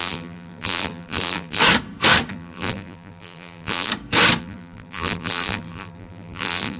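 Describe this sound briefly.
Impact wrench hammering on a rear lower control arm bolt.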